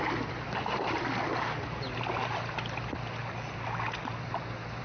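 Splashing and sloshing of shallow water as people wade through it, with a loud splash right at the start and smaller, fading splashes after.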